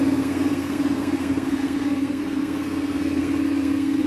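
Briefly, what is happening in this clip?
Cold start-up of a 2016 Ducati 959 Panigale's Superquadro V-twin through an Austin Racing exhaust.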